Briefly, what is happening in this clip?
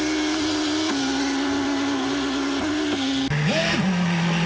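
Bayliner Capri's MerCruiser inboard-outboard engine running at low speed with a steady hum.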